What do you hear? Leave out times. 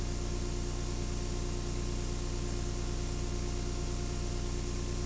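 Steady machine hum: several steady low tones over a constant hiss.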